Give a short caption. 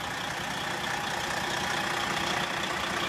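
Detroit Diesel Series 60 inline-six diesel engine idling steadily.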